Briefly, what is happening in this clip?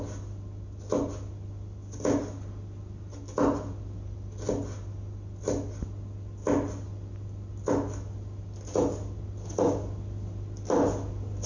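Chef's knife chopping red bell pepper on a wooden cutting board.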